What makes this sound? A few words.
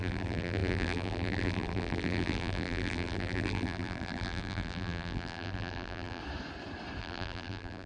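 freight train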